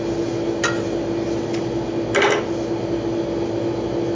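Two sharp metallic clicks of a hand tool working on a small condenser fan motor, about a second in and, louder, about two and a half seconds in, over a steady machinery hum with one constant tone.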